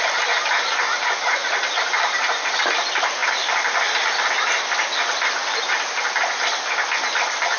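Heavy rain falling, a steady dense patter of many small drops.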